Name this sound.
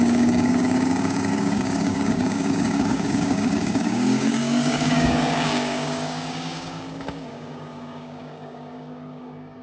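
drag car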